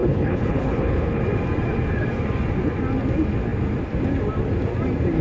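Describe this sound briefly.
Steady low road and engine rumble inside a moving car's cabin, with faint indistinct talk underneath.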